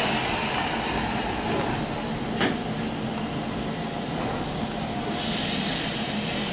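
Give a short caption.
BR Fairburn 2-6-4 tank locomotive 42085 starting away under steam.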